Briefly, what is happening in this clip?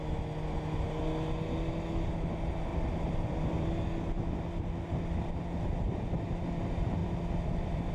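Suzuki Bandit 600's inline-four engine running steadily on the move, heard from the rider's seat with wind rushing over the microphone.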